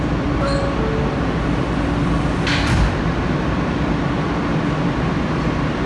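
R160 subway car's door-closing chime, two short descending tones about half a second in, then the sliding doors shutting with a sharp thud about two and a half seconds in, over the steady hum of the stopped car.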